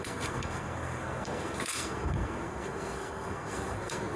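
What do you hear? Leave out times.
Small, sharp metallic clicks and taps from handling a bicycle brake cable at the brake lever, scattered irregularly over a steady low hum.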